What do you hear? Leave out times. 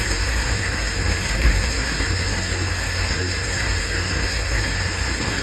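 Hitachi Travelstar Z5K750 5400 RPM 2.5-inch laptop hard drive spinning steadily at full speed after spin-up, a constant hum and whine over amplified hiss.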